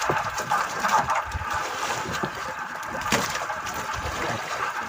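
Sea water lapping against the boat's hull, with wind on the microphone and a few light knocks, the sharpest about three seconds in.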